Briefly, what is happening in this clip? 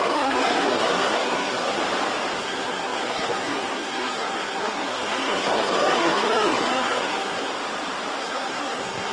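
Pacific Ocean surf washing against the shore. The noise rises and falls in slow swells.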